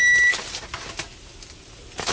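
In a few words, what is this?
microwave oven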